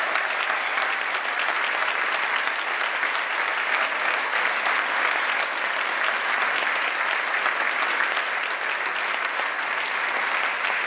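Theatre audience applauding: many hands clapping at once, steady and dense.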